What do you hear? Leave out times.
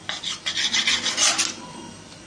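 Kitchen knife slicing raw chicken breast on a wooden cutting board, in four short bouts of quick back-and-forth strokes.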